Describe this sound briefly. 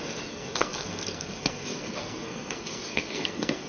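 A few light, scattered clicks and rustles from a foil-wrapped grilled fish parcel being handled and set down on a ceramic plate, over a steady low background hiss.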